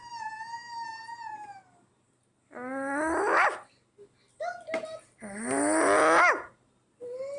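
A child's voice making wordless high-pitched squeals and wails: a long held squeal, then two wails that rise in pitch, the second the loudest.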